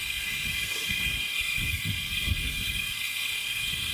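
Butane refill canister hissing steadily as it is pressed nozzle-down onto a plastic soda bottle, discharging butane into it, with a low, uneven rumble underneath.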